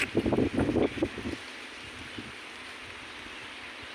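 Wind on the microphone outdoors: a few irregular low bumps for about the first second and a half, then a steady faint hiss.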